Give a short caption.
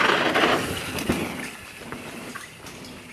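Downhill mountain bike riding a dirt trail.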